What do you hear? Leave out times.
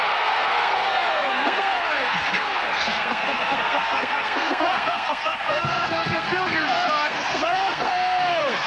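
Stadium crowd cheering loudly: a dense roar of many voices, with shouts and whoops rising and falling over it, as a home crowd celebrates a game-winning field goal.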